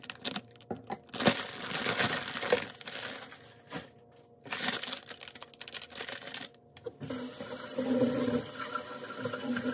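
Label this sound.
water tap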